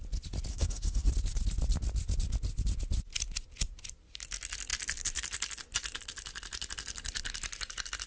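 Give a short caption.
Fast ASMR hand sounds made right at the microphone.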